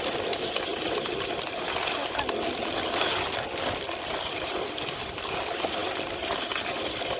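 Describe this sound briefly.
A dogsled running over a snowy trail behind a husky team: a steady rushing hiss of the runners on snow, with light clinking of the harness and gangline chain fittings.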